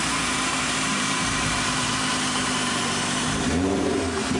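Drift-built Nissan GT-R's engine running loud and steady, then revved up and down twice in quick blips near the end.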